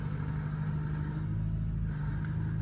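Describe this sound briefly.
Heavy diesel engine of a bulldozer running.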